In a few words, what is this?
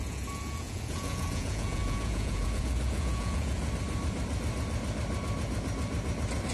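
construction machinery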